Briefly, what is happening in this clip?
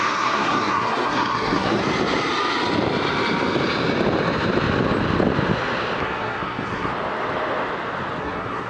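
Twin-engine widebody jet airliner with gear down on final approach, passing low overhead.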